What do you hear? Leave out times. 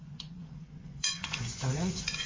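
Metal teaspoon scraping and clinking against a china plate while scooping chocolate cake.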